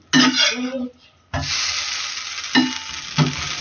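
Dosa sizzling on a hot tava: a steady hiss that sets in about one and a half seconds in. A metal spatula scrapes and taps on the griddle, briefly near the start and twice more near the end.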